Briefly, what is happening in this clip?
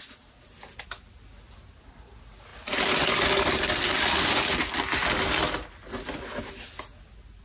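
Tissue paper crinkling and a cardboard shoebox being handled with gloved hands, the sneaker shifted about inside it. The rustling comes in bursts.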